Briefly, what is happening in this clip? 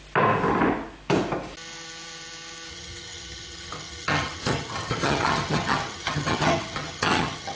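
A block of beeswax being grated on a stainless-steel box grater onto a wooden board.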